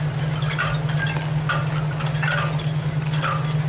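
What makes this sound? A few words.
chimes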